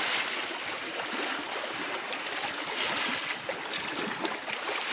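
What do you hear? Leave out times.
Bow wave of the sailing ship STS Malcolm Miller rushing along the hull under sail in light wind, heard from the ship's lee quarter.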